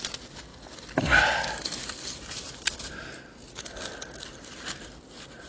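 A raw one-leaf fern (Lepisorus) leaf being chewed: crisp crunching and crinkling, loudest about a second in, then lighter crackles.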